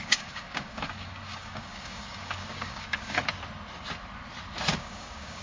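Plastic steering column trim being handled and fitted back together: a scatter of light clicks and knocks of hard plastic, over a low steady hum.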